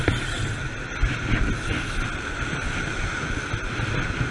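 Wind buffeting the microphone over surf washing against rocks, with a few small knocks in the first second and a half.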